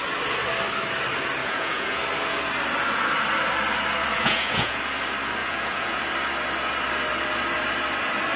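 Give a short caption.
A Dyson Ball upright vacuum cleaner runs steadily as it is pushed back and forth over carpet: a continuous rush of air with a faint high whine. A few sharp clicks come through.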